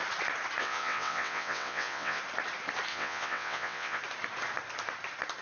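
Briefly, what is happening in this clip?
Audience applauding steadily.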